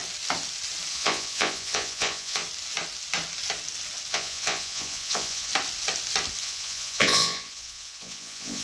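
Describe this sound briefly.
Cooked rice sizzling in a hot frying pan on top of fried vegetables.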